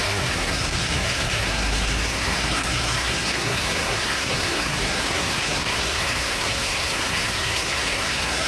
Fontaine Hotel de ville Paris
circulation
son mécanique
18 May 2010, 14:30